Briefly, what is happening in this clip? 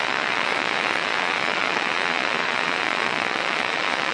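Steady, loud hiss of static on the aircraft's VHF radio, with no transmission in it: radio interference on the air-traffic-control frequency.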